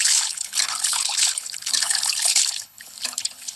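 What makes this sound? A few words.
water splashing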